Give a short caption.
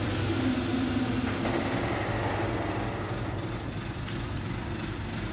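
Diesel engine of a Hydra pick-and-carry crane running under load as it lowers a tipper's hydraulic jack.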